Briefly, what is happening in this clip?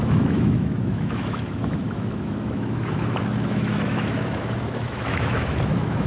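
Wind buffeting the microphone over harbour water lapping and splashing.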